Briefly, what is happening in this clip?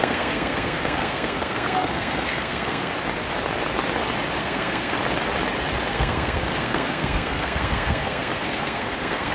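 Heavy rain falling steadily onto a flooded alley, a dense, even hiss of drops splashing into standing water.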